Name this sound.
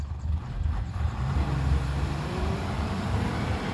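dump truck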